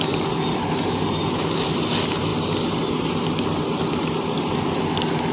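Heavy rain falling steadily on a reservoir's water and sandy bank: an even hiss with scattered drop ticks, over a low steady hum.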